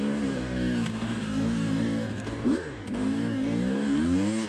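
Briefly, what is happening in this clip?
Single-cylinder two-stroke engine of a 2019 Husqvarna TE 300i enduro bike under load on a trail climb. It holds steady throttle for long stretches.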